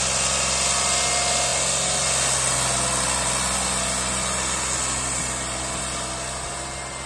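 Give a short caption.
New Holland 3600-2 tractor's three-cylinder diesel engine running steadily under load, pulling a fully loaded trolley.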